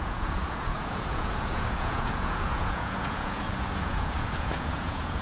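Steady outdoor background noise, a rushing hiss with a low rumble of wind on the microphone.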